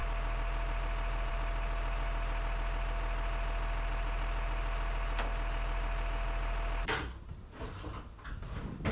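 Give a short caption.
Diesel engine of a 1998 Stewart & Stevenson M1079 military truck running as the truck pulls up.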